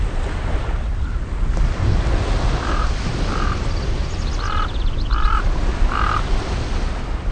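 Ocean surf washing steadily on a beach, with a handful of short calls rising over it near the middle.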